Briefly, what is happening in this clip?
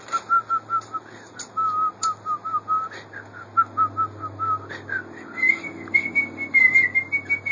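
A person whistling in a string of quick warbling trills.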